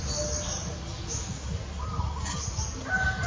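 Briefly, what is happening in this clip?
A rooster crowing.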